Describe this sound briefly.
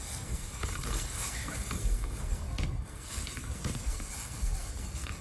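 Thin plastic bag crinkling and rustling as it is pulled over a head and twisted shut by hand, in many small irregular crackles.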